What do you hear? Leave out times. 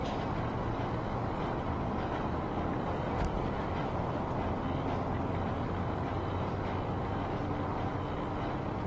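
Steady low rumble of distant vehicle traffic, with a few faint clicks.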